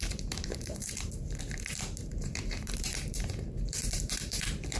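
Foil wrapper of a Japanese Pokémon trading-card booster pack crinkling and crackling irregularly as its sealed top is slowly peeled and torn open by hand.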